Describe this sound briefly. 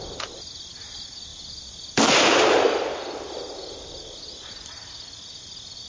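Shots from a .31-caliber black-powder cap-and-ball pocket revolver, a Pietta replica of the 1863 Remington pocket model.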